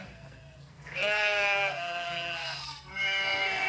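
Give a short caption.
A native Central Highlands pig (heo tộc) squealing.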